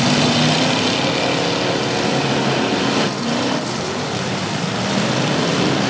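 Several demolition derby trucks' engines running and revving together in a loud, wavering mix. A single crunch of a collision comes about two and a half seconds in.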